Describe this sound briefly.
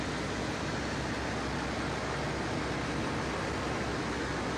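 Cabin noise of a 1946 Aeronca Champ in flight: the small piston engine and propeller droning steadily under a rush of wind.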